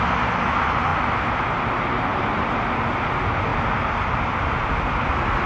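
Twin-engine jet airliner's turbofan engines running at high power for takeoff, heard from behind as a steady, unbroken noise with a low rumble underneath.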